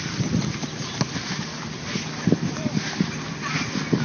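Running footsteps and ball touches on grass: a series of short, irregular low thuds, with one sharper tap about a second in.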